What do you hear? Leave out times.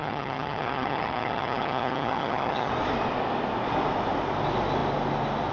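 Heavy truck driving by in traffic.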